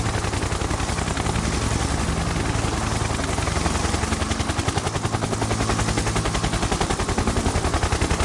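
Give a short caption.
Helicopter in steady flight: a fast, even rotor chop over a steady engine hum, running without a break.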